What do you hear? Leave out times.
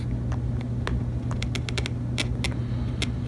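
Single-edge razor blade picking and scraping at the edge of a thin plastic smart-film (PDLC) sheet, working the layers apart: many faint small clicks and scratches.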